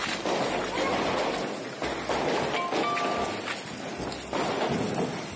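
Handheld Diwali sparklers (phuljhari) burning with a loud, continuous fizzing and crackling hiss.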